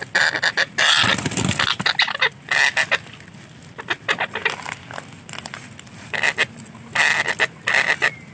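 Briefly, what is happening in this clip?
Red-breasted parakeets calling in rapid runs of loud squawks, with short pauses between the runs.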